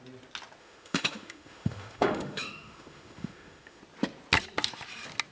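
Scattered knocks and clicks of people walking in through a doorway, with a short squeak about two and a half seconds in and brief snatches of voice.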